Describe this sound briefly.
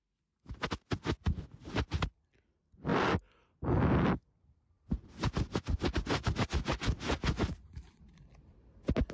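Handling noise on a phone: a finger rubbing and tapping over the camera lens and microphone, making quick runs of scrapes and knocks.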